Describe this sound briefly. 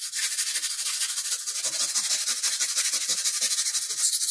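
Small steel potato-peeler blade rubbed quickly back and forth on sandpaper: a dense scratching hiss made of many short strokes, sanding the blade clean.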